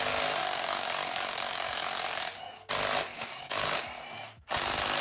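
Cordless impact wrench hammering out the flywheel bolts: one long run of about two and a half seconds, then three shorter bursts.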